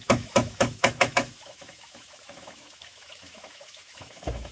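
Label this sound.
hammer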